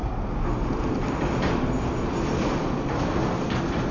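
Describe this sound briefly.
Wind buffeting the microphone, with tyre and ride noise from a moving e-bike, a steady low rumble.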